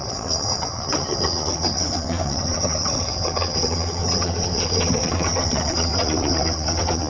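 Night swamp insect chorus of crickets, a steady high chirring, joined about halfway through by a low rumble that grows stronger and sounds ominous.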